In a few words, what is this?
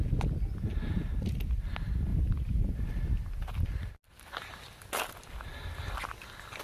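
footsteps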